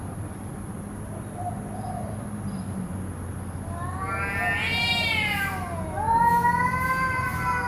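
Cats yowling in a fight: two long, drawn-out, wavering yowls about halfway through. The first rises and falls in pitch, and the second follows straight after and slides down.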